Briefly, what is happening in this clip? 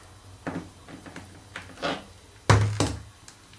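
Plastic clips of a Samsung Galaxy Tab 3 10.1's back cover snapping into place as the edges are pressed shut. A series of sharp clicks at irregular intervals.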